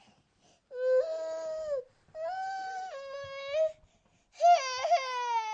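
Baby crying: a brief whimper at the start, then three long wailing cries with short pauses for breath between them.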